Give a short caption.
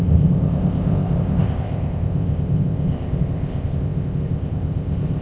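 Freight train moving: a steady, loud low rumble.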